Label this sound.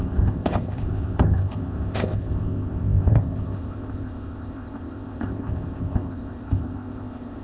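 garbage truck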